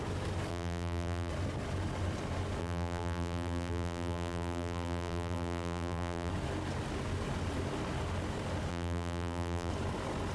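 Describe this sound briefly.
Light aircraft's piston engine and propeller running steadily, heard from inside the cockpit.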